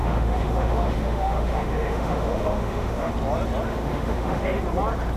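Crowd chatter: overlapping voices of many people, none clear enough to make out, over a steady low rumble.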